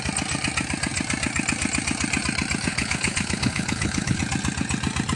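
Tubewell pump driven by a Peter-type diesel engine, running steadily with a fast, even chug as it draws water from the bore.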